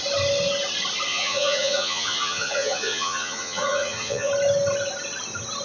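Steady rushing hiss of water spraying inside the cooling tanks of a plastic pipe extrusion line, over machinery noise, with a mid-pitched tone that comes and goes every second or so.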